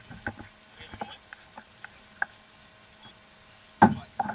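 Scattered light clicks and taps, then a short cluster of louder knocks about four seconds in, from handling a large corvina on a kayak.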